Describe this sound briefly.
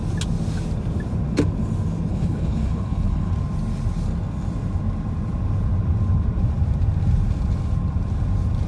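Car cabin noise while driving: a steady low rumble of engine and road.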